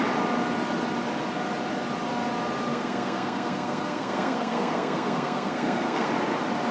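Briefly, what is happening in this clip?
Large heavy-duty face lathe running, a steady machine hum with several held tones.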